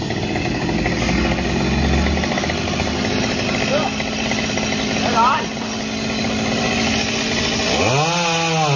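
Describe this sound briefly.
Gasoline chainsaw cutting through a thick branch of a big sộp fig tree.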